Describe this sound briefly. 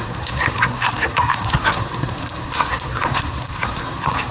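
Slow, irregular typing on a quiet contactless (electrostatic capacitive) keyboard: single keystrokes and short runs of clicks with pauses between them, over a low steady rumble.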